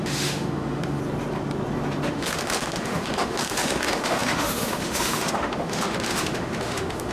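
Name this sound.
plastic bag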